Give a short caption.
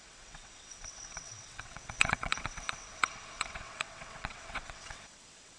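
A bicycle and its camera mount clattering over streetcar tracks and rough pavement.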